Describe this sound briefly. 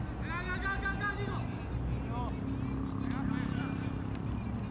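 Players shouting across an outdoor football pitch over a steady low rumble.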